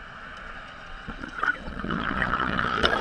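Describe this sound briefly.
Scuba diver breathing through a regulator underwater: a quiet stretch with faint clicks.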